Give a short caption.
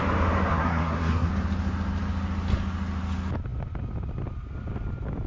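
Motorcycle engine running at a steady cruising speed, with wind rushing over the microphone on the moving bike.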